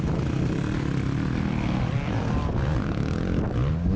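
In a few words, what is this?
dirt bike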